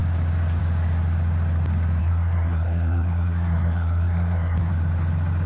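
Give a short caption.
Clayson 1545 combine harvester's engine running steadily.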